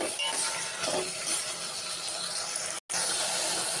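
A spatula scraping and clinking against a steel pot as onion, tomato and mookirattai (punarnava) greens are stirred, with a few sharp clicks in the first second or so. A steady frying sizzle follows, broken by a brief gap about three seconds in.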